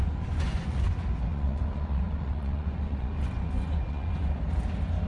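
Steady low rumble of a bus's engine and road noise, heard from inside the passenger cabin.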